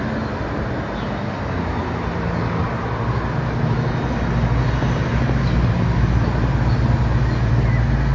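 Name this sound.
traffic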